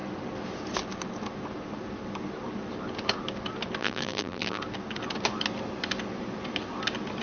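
Typing on a computer keyboard: irregular key clicks, a few at first and then quick runs from about three and a half seconds in.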